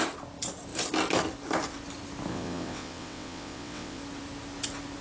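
Several sharp little clicks and taps in the first two seconds as a small screwdriver and the metal camera body are handled and the screwdriver is set down, then a faint steady hum with one more small click near the end.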